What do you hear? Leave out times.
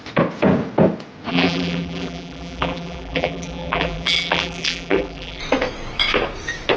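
A few knocks and thumps.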